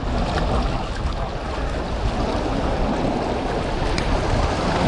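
Sea waves washing steadily against a rocky shore, with one light click about four seconds in.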